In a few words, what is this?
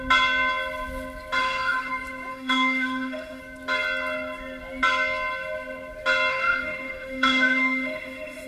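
church bell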